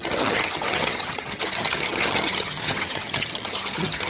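A crinkly chip bag rustling and crackling without a break as a hand reaches into it and handles it, starting a moment in.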